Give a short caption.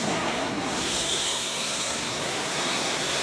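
Horizontal steam winding engine of a coal-mine shaft lift running.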